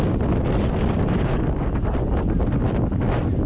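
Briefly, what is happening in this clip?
A small aircraft flies low overhead on its landing approach, its engine note falling steadily in pitch as it passes.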